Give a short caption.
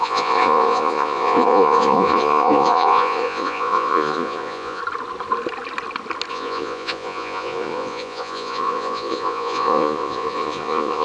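Water gurgling and sloshing heard underwater by a snorkeler's action camera, a muffled, steady wash with scattered faint clicks and a few sharper knocks.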